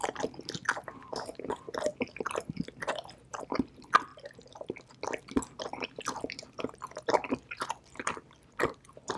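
Close-miked chewing of a bite of edible chocolate soap bar, a dense run of quick, irregular mouth clicks and smacks.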